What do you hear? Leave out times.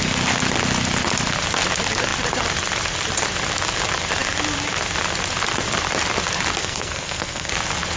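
Steady patter of rain, with scattered sharp drop hits at irregular moments.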